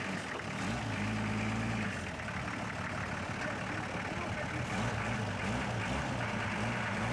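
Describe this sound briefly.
Engine of a lifted off-road 4x4 on big mud tyres crawling slowly over a steel mesh ramp.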